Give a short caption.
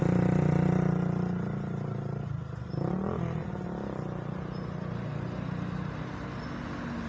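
Motor vehicles, cars and a truck, driving past on a winding road, their engines and tyres swelling and fading.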